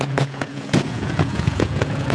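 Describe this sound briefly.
New Year's fireworks: a steady stream of sharp firework bangs and crackles from rockets and shells, one after another.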